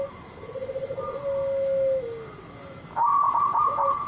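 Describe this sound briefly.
Zebra doves (perkutut) cooing.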